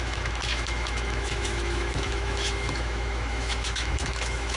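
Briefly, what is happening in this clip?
Pokémon card booster pack being handled and its cards pulled out and sorted: scattered light clicks and rustles of the foil wrapper and cards.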